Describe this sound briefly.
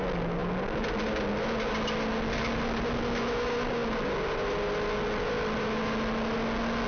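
Rally car engine heard from inside the cabin, driven hard on a stage. Its pitch climbs and drops sharply over and over through gear changes and lifts, and is held high through the longer straights. Road and tyre noise run underneath.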